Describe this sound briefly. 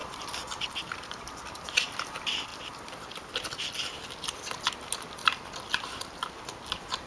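Pot-bellied pig eating from a plastic bowl: irregular chewing and crunching throughout.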